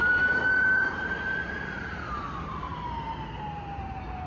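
Emergency vehicle siren on wail: the pitch climbs and holds for about a second, then falls slowly over about three seconds to a low point at the end.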